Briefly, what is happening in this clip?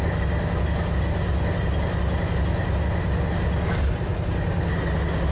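A Norfolk Southern freight train passing.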